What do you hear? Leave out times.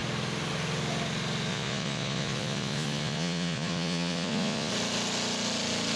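Modified pulling tractor's engine running flat out under load during a pull.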